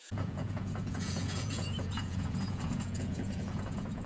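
A steady low engine rumble, like a heavy engine idling, starting a moment after a brief silence.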